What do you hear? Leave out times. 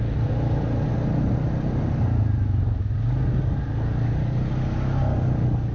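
ATV engine running steadily while riding along a dirt trail, a low, even drone mixed with tyre and wind noise.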